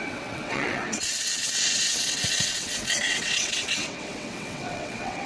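Robotic MIG welding arc from a Fanuc S-430iW's torch: a loud, flickering high hiss starts abruptly just under one and a half seconds in, runs for about three seconds and cuts off sharply as the short weld ends. Before it, a steady high whine stops about half a second in.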